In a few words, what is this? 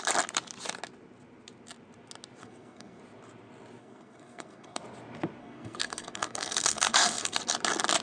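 foil wrapper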